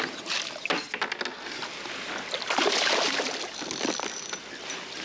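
Hooked trout thrashing and splashing at the surface beside a kayak, with a loud splash about two and a half seconds in and scattered clicks and knocks of fishing gear.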